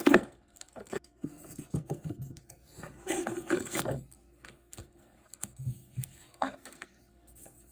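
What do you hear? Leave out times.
Plastic packaging crinkling and rustling in irregular bursts as a clear plastic tray and sealed plastic bags are handled and opened.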